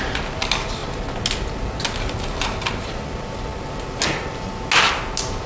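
Irregular small clicks and knocks from scanning equipment and its cables being handled and set down, with the sharpest knock about four and a half seconds in.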